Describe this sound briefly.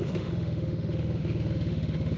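1987 Honda Super Magna VF750C's V4 engine approaching at road speed.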